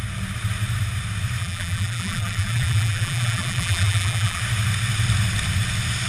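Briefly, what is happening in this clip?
Car engine running hard under load during a rallycross run on dirt, heard from inside the cabin as a steady low drone.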